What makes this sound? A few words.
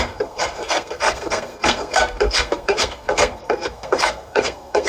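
draw knife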